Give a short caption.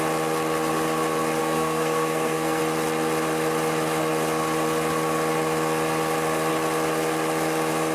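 Motorboat engine running steadily under way.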